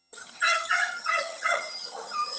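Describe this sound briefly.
Border Collie puppies yipping.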